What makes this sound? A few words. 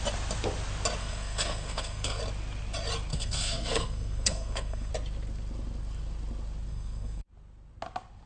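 boiling pot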